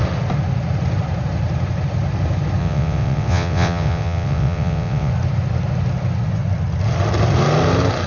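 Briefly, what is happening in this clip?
Full-size V8 demolition derby cars running and revving in a continuous low rumble, with scattered knocks and clanks of metal.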